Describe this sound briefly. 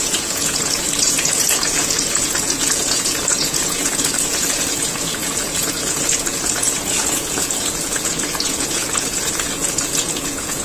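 Buns frying in hot oil in an electric pot: a steady sizzling hiss with scattered crackles, growing slowly quieter, with an occasional sharper click.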